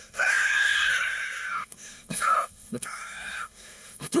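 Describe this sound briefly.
A man's wordless, high-pitched falsetto cries.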